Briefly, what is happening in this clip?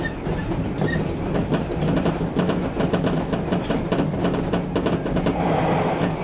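Electric commuter train running, heard from inside the cab: wheels clicking over rail joints over a steady low hum.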